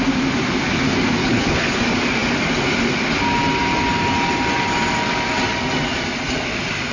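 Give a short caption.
EN57 electric multiple unit running past on the station track.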